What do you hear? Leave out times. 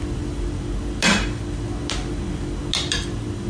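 A metal spoon clinking against glass as sauce is scooped from a glass bowl and drizzled over phyllo in a glass baking dish: a few sharp clicks.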